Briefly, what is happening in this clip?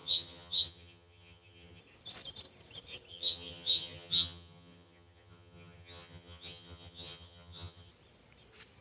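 A songbird singing, again and again, short phrases of four to six quick, high, down-slurred notes.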